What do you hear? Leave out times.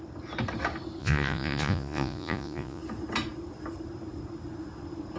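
Light, irregular clicks and knocks from a Rockymounts Tomahawk bike rack being handled and seated on roof crossbars.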